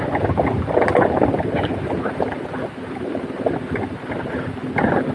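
Wheels rolling over a rough, sandy dirt track uphill, with irregular crunching and rattling. The rattling comes in small clusters about a second in and again near the end.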